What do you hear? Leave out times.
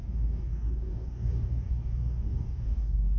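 1972 Chevrolet C20 pickup's engine running at idle shortly after a cold start, heard from inside the cab.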